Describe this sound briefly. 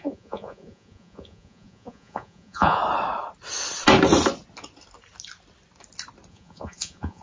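Close-miked chewing of food, with soft wet mouth clicks and smacks.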